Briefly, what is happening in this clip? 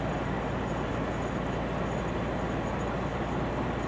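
Rice combine harvester's diesel engine and machinery running steadily: a loud, even mechanical noise that holds without change.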